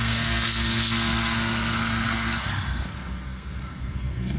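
A steady engine hum over a low rumble, which cuts off a little past halfway; near the end a second engine note rises in pitch.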